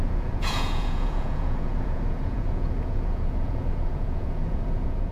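Steady low rumble of a car heard from inside the cabin, with a short hiss about half a second in that dies away within half a second.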